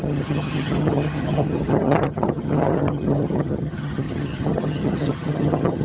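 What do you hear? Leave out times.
Loud wind buffeting on the microphone over the rumble of a moving vehicle, rising and falling in gusts.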